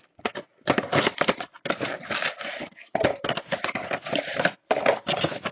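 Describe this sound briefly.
Plastic shrink-wrap crinkling and tearing as a trading card box is unwrapped and opened, with the cardboard box and packs handled.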